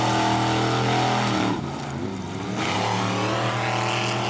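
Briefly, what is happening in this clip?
Monster truck engines running with a steady rumble, revved up and down now and then.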